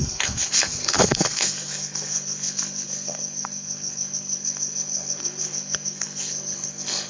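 An insect trilling steadily in a high, pulsing note, over a low steady hum. A handful of sharp clicks come in the first two seconds.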